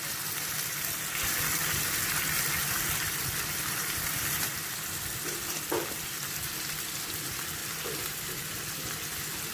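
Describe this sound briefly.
Boiled chicken pieces frying with onion, garlic and ginger in a frying pan: a steady sizzle, with a wooden spatula stirring and now and then knocking on the pan.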